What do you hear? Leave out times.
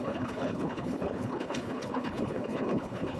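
Charles Burrell steam traction engine running: a steady hiss of steam with a quick, regular beat from the engine.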